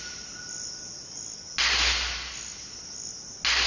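Rubber tree seed capsules bursting open on the tree: two sharp cracks about two seconds apart, each trailing off over about a second. A steady high chirring of insects runs underneath.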